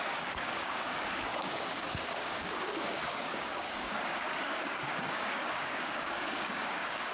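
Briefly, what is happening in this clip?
Shallow river water rushing steadily over riffles.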